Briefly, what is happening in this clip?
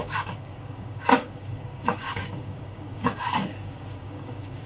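Chef's knife cutting squid on a wooden cutting board.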